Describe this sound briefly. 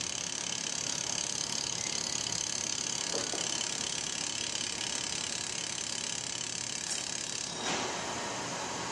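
Laser welding station running with a steady machine hiss.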